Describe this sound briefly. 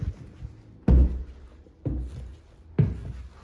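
Footsteps climbing wooden stairs.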